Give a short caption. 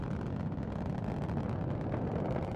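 Delta IV Heavy rocket's three RS-68 engines in powered ascent: a steady, rough rumble with crackle, strongest in the low end.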